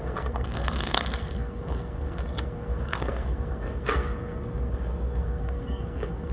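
Close-up chewing of a mouthful of bread, with small clicks and soft crunches of the crust, over a steady low hum.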